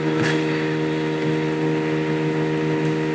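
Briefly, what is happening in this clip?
Steady electrical hum made of several low, even tones, typical of mains hum picked up by the recording setup.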